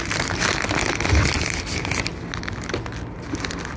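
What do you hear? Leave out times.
Crinkling, crackling handling noise.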